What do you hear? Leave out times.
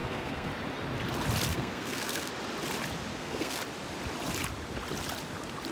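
Ocean surf washing steadily, with some wind on the microphone.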